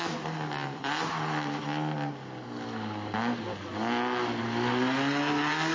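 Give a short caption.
Mazda 323 rally car's engine driven hard through a tight tyre-marked sprint course.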